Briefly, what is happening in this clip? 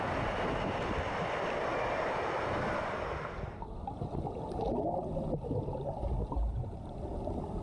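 Rushing, splashing water of an indoor lazy river.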